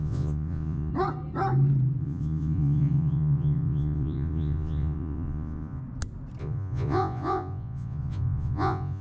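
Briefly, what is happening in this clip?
A Great Dane barking in short barks.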